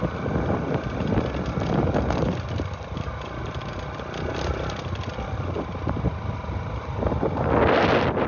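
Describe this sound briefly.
Motorcycle running over a rough dirt track.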